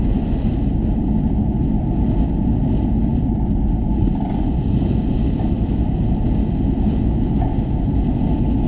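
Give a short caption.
TEM2 diesel shunting locomotive's six-cylinder engine running, a loud steady drone with no change in pitch.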